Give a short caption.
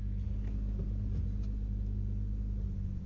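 Hyundai Tiburon GT's 2.7-litre V6 engine running steadily, heard from inside the cabin.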